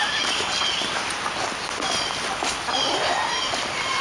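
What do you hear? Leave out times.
Footsteps walking over dry fallen leaves, with scattered light knocks. Faint, short high chirps from birds come through several times.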